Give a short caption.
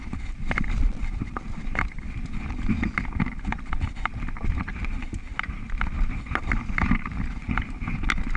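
Mountain bike rolling fast over a dirt singletrack.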